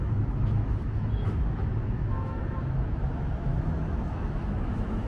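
Steady rumble of road traffic passing on a city street, with no single event standing out.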